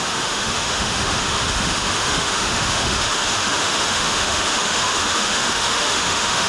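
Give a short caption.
Small rocky brook rushing steadily over little cascades, with wind buffeting the microphone now and then.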